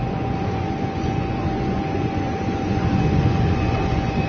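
Richpeace automatic single-head sewing machine running as its head stitches along a fabric template: a steady mechanical hum with a constant whine over it.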